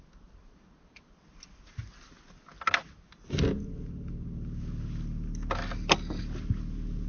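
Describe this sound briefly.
Scattered clicks and rattles of fishing gear being handled on a boat deck.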